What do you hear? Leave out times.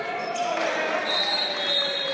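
Indoor volleyball play in a school gym: the ball being struck, short high squeaks, and players and spectators calling and shouting, all echoing in the hall.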